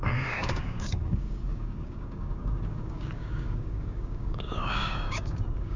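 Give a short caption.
Plow truck (2009 Ford F-250) engine running steadily.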